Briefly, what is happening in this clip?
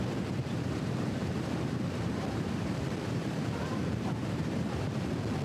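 Steady wind rush on the microphone of a motorcycle at road speed, with engine and road noise underneath.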